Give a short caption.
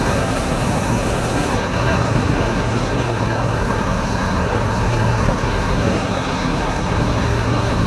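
Tractor engine idling steadily, with no change in speed.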